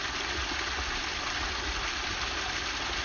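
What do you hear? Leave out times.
Water from a stone fountain's three spouts splashing steadily into its trough.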